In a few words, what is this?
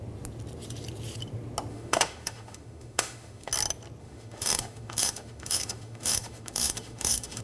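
ratchet wrench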